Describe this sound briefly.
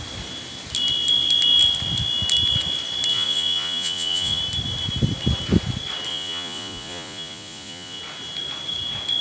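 Wind chime of metal bells swaying in the wind.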